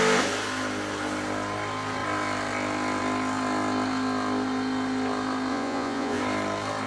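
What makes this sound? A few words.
sprayer pump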